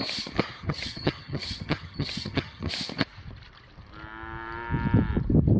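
Air pump inflating an inflatable raft, hissing in rhythmic strokes about three a second, which stop about three seconds in. Then a single long cow moo, followed by a low rumble of wind on the microphone near the end.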